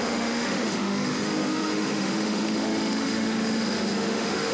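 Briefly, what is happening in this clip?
Tuned Renault Clio's engine heard loud from inside the cabin while the car is driven hard on a race track: the engine note climbs and drops back again and again as it accelerates through the gears and lifts for corners.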